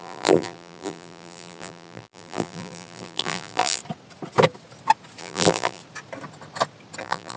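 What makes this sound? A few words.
cordless screwdriver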